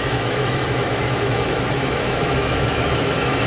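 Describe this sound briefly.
ATR 72-500's Pratt & Whitney PW127 turboprop running steadily in hotel mode with the propeller locked by the propeller brake, heard inside the cockpit as the engine settles after start.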